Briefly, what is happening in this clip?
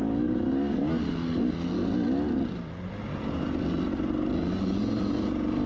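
Dirt bike engine heard from the rider's seat as it is ridden along a rocky trail.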